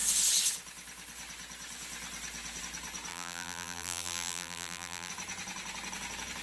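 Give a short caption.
Homemade single-cylinder steam engine, with a syringe-barrel cylinder and an angle-grinder-wheel flywheel, running fast with a steady hiss of escaping steam.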